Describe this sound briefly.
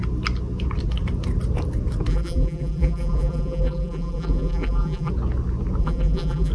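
A cat chewing its food from a dish at close range: a steady run of small, crisp clicks.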